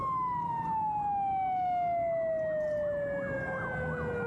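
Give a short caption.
Escort motorcycle's siren sounding a manual wail.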